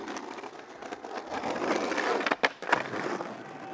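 Skateboard wheels rolling over rough street asphalt and concrete pavement, a steady gritty rumble. A few sharp clacks come about two and a half to three seconds in.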